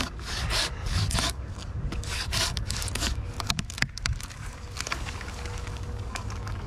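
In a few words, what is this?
handsaw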